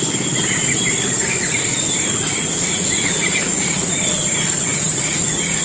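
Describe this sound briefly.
Forest insects droning steadily at a high pitch, with scattered, repeated chirping calls lower down.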